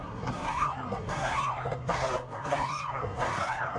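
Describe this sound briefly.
Audi S3 race car engine idling steadily.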